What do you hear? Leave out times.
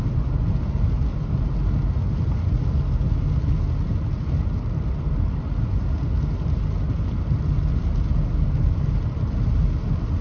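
Car driving on a rain-wet road, heard from inside the cabin: a steady low rumble of engine and tyres.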